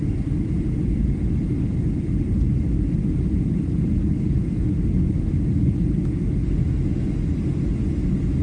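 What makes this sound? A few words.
airplane cabin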